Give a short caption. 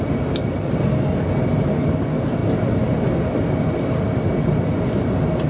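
Jet aircraft noise on an airport apron: a steady, loud low rumble with a thin, constant whine above it.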